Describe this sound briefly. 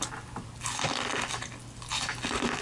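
Close-miked biting and chewing of corn on the cob coated in mayonnaise and crushed hot Cheetos: irregular crunches of the kernels and crisp coating.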